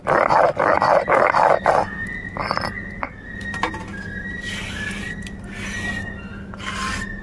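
Stone roller (nora) grinding spice paste on a flat stone slab (sil): rhythmic rasping strokes, about three a second and loud for the first two seconds, then softer. A thin, high wavering whine runs through the quieter part.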